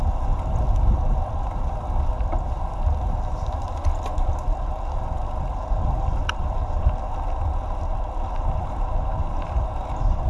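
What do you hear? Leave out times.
A bicycle riding along a paved trail, heard through a camera mounted on the bike or rider: heavy wind buffeting on the microphone and road rumble, a steady hum, and a few light rattles.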